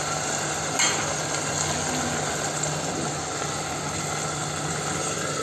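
Tomato and onion masala with a little water sizzling steadily in a stainless steel pot, with a light knock about half a second in. Near the end a glass lid is set down on the pot with a clatter.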